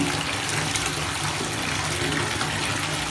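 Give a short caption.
Bathtub faucet running, water pouring from the spout into a full tub with a steady rushing splash.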